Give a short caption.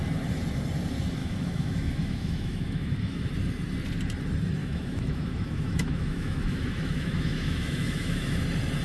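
Steady low rumble of a Case IH tractor engine running while its grain cart's auger unloads wheat into a trailer.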